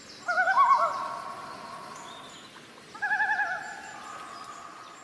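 Common loon giving its tremolo call twice, a quick wavering laugh-like warble that trails off into a held note, over faint forest ambience.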